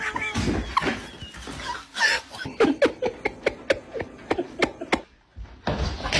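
Home-video sounds from short pet clips: people laughing and voices, mixed with short knocks and clicks.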